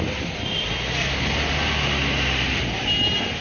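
Busy street traffic noise heard from a moving rickshaw: a steady low rumble under a general hubbub, with a few faint short high tones near half a second in and late on.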